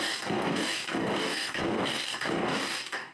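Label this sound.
chainsaw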